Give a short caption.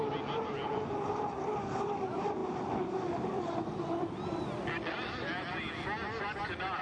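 Turbine engine of an Unlimited hydroplane running at speed: a steady whine that slowly sinks in pitch as the boat runs along the course.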